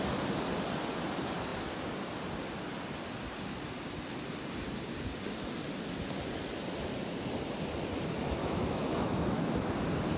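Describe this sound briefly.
Ocean surf breaking and washing up on a beach, rising and falling in two slow swells, with wind rumbling on the microphone.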